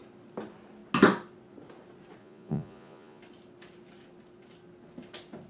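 A few short knocks and clatters from handling at a whiteboard, one louder knock just after half a second in and a cluster of quick scrapes and clicks near the end, over a faint steady hum.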